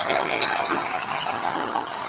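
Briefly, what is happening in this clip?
Champagne being poured into a glass flute, fizzing steadily with a crackle of bursting bubbles.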